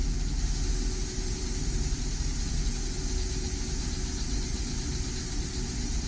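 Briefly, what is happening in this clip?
Laser engraver running while it engraves a glass on a rotary attachment: a steady mechanical hum with low tones that come and go as the head moves.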